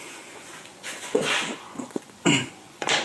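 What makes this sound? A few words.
spray can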